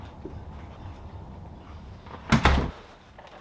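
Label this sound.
door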